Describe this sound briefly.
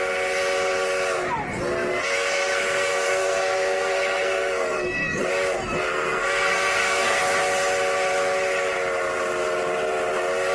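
Sierra Railway No. 28's steam whistle blowing for a road grade crossing as the train runs toward it. The whistle sounds in long blasts of several steady notes.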